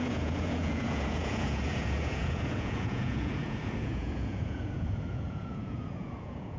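Class 156 Super Sprinter diesel multiple unit departing under power: its Cummins diesel engines throb low and steady over wheel and rail noise, with a thin whine sliding down in pitch as the train draws away. The sound fades over the last few seconds.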